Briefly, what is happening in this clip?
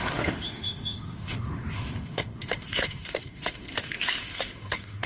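Short-handled metal digging shovel chopping and scraping into hard, dry dirt.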